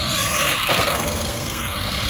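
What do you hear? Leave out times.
Electric motor and drivetrain of a Bezgar 6 RC truck whining as it drives, the pitch sliding up and down with its speed.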